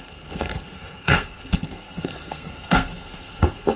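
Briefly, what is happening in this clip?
Hands knocking and pressing against a cardboard box: irregular sharp taps and knocks, about eight in all.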